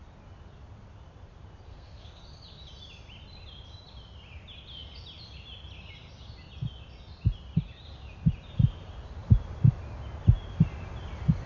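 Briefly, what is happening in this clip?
Birds twittering in two long spells over a low rumbling drone that slowly grows louder.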